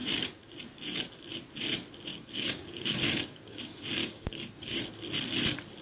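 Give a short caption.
Metal balls rolling and clacking against each other and the glass inside a small test-tube Stirling engine as the tube rocks back and forth, giving a steady run of clicks and short rattles.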